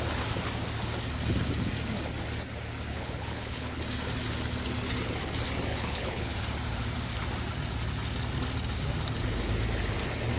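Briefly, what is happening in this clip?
Cars and SUVs driving slowly past at close range on a wet, muddy road, their engines running over a steady low rumble.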